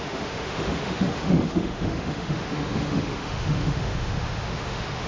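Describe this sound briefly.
Heavy rain falling steadily on wet pavement.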